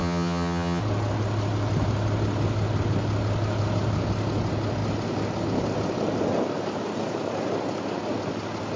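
Steady low engine hum, as of an idling motor vehicle, under even outdoor background noise.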